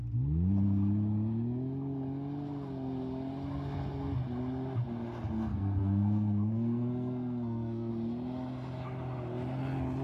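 1995 Isuzu Trooper's engine revving hard, its pitch rising and falling as the SUV slides round on loose dirt, with tyres scrabbling.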